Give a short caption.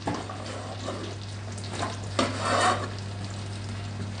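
Chef's knife cutting through an apple, onion and plums on a wooden board: irregular knocks of the blade striking the board, in quick clusters, over a steady low hum.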